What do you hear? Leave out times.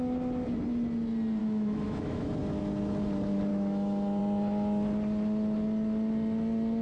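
Suzuki GSX-R600 inline-four engine running steadily under throttle while riding, heard with wind rush.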